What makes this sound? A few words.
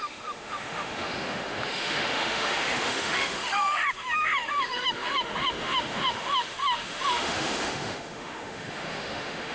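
ocean waves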